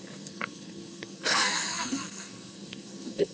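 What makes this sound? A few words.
breathing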